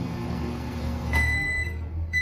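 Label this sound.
microwave oven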